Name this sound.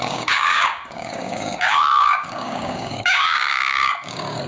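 dog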